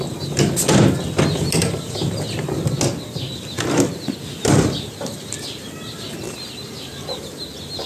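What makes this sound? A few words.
pouring water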